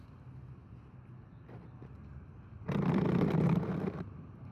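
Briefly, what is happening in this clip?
Cats chewing and licking food from plastic bowls, heard as faint scattered clicks.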